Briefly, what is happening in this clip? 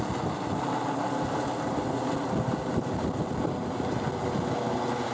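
A Eurocopter EC135 air-ambulance helicopter with a Fenestron tail rotor lifting off and climbing away.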